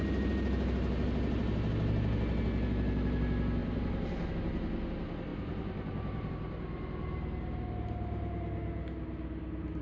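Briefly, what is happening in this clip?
Maytag Bravos XL top-load washing machine spinning its drum at top speed, about 1,000 rpm, with a steady whir.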